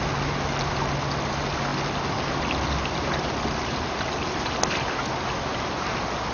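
Egrets and ibises feeding in shallow water: soft scattered splashes and small ticks, with one sharper click about four and a half seconds in, over a steady outdoor hiss.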